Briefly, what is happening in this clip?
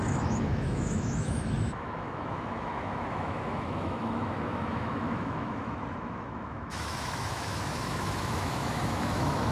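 Outdoor street sound cut together from several shots.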